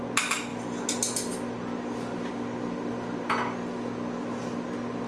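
A utensil clinking against a small metal bowl while stirring: a quick cluster of light taps about half a second in and one more past the middle, over a steady low hum.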